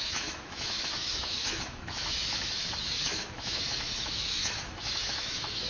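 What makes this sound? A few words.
pneumatic robot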